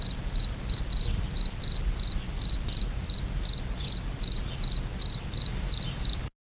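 Insect chirping, cricket-like, in a steady rhythm of about three short chirps a second at one high pitch, over a low rumble. It stops abruptly near the end.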